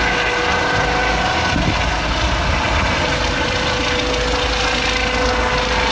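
Air ambulance helicopter flying overhead: steady turbine whine over the rushing noise of its rotor.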